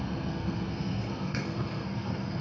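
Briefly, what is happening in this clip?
Wooden rolling pin rolling out paratha dough on a round rolling board, with a few light clicks of the pin against the board, over a steady background hum.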